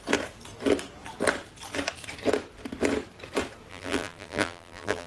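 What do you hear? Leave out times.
Hard ice cubes being bitten and chewed.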